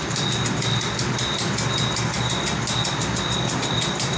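Hand-twisted spice grinder grinding toasted garlic, its ratcheting head giving rapid, even clicks, about six or seven a second.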